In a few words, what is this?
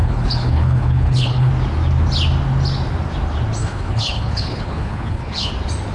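bird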